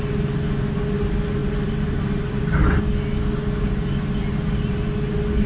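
Steady low drone of a car ferry's engines and onboard machinery under way, with a constant hum running through it. A brief short sound breaks in about halfway through.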